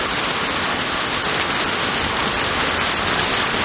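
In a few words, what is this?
rain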